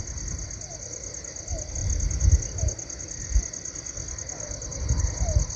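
A steady, high-pitched insect chorus with a fast, even pulse. Underneath it a faint short note repeats about once a second, and there are irregular low rumbles.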